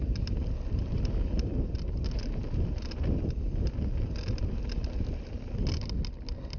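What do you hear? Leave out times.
Mountain bike riding fast down a dirt and gravel trail: the tyres rumble over the ground, with rapid rattles and clicks from the bike and a low rumble of wind on the microphone.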